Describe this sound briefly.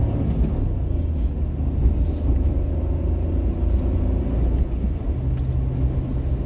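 Steady low rumble of a car driving at road speed, with engine and tyre noise heard from inside the cabin.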